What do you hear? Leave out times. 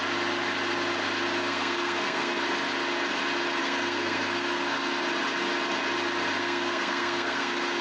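Milling machine spindle running steadily at speed with a spiral end mill turning free beside the steel disc, a constant motor hum with an even hiss and no change in pitch.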